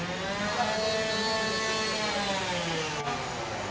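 An engine revving: its pitch climbs smoothly for about a second and a half, then eases back down over the next two seconds.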